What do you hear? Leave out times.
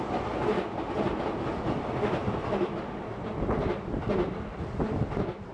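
Sotetsu 11000 series electric train passing close by: a steady rumble of wheels on rails.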